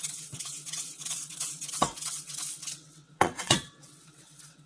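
Handling noises: about three seconds of quick crackly rustling as a spray bottle and ceramic mug are moved about over a plate of wheat grain. Then three hard knocks, one about two seconds in and two close together a second and a half later, as things are set down on the table.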